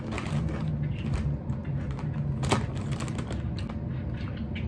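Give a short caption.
Close-up crunching of Lay's India's Magic Masala potato chips being chewed: a steady run of short, crisp crackles.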